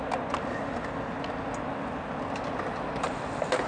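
Skateboard wheels rolling steadily over a concrete skatepark ramp, with a few sharp clacks of the board, two loud ones close together near the end.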